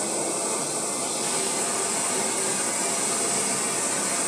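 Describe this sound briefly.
LNER K4 steam locomotive 61994 'The Great Marquess' moving slowly past close by, with a steady hiss of steam from its open cylinder drain cocks.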